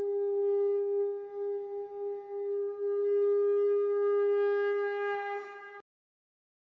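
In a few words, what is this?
conch shell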